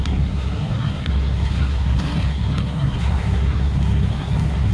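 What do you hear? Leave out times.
A sailing yacht's auxiliary engine runs with a steady low drone as the boat motors along with its sails not yet raised.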